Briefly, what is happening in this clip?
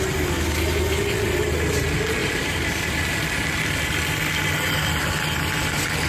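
Small DC electric motor of a homemade remote-control car running steadily, a low hum with a whine that wavers in pitch.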